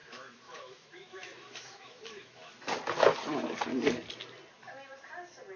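A round hairbrush is being drawn back through short hair, making soft rustling strokes. A woman's voice murmurs quietly in the middle.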